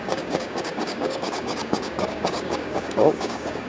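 A coin scratching the coating off a scratch-off lottery ticket in quick, repeated short strokes.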